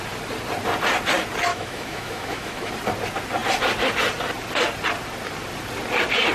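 Ceramic kitchen knife slicing raw salmon into bite-size pieces on a plastic cutting board: short cuts in small groups, each ending with the blade tapping the board.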